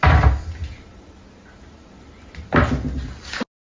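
Kitchen wall-cupboard doors banging open and shut: a sharp knock just after the start, the loudest sound, then a second, longer clatter near the end that stops abruptly.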